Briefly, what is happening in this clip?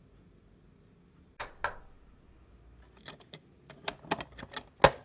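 Small plastic toy figures and playset pieces clicking and knocking as they are handled.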